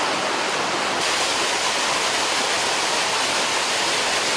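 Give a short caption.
Waterfalls pouring over rocks into a stream: a steady, dense rush of falling water that abruptly changes in loudness and tone several times.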